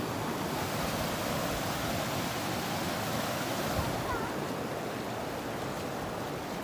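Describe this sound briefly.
Steady rush of fast-flowing stream water.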